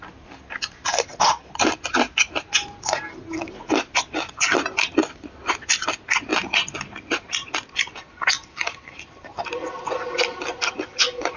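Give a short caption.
Close-miked ASMR eating sounds: wet chewing and lip smacks, a dense run of sharp clicks, as a mouthful of rice with fish curry and fried fish is chewed.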